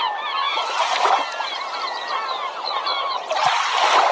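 A flock of birds calling, many short overlapping calls, with two bursts of rushing noise, one about a second in and a louder one near the end with a brief low thud.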